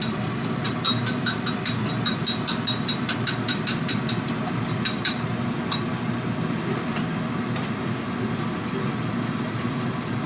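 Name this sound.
gas stove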